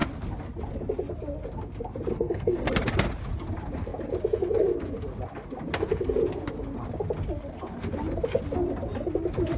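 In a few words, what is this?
pigeon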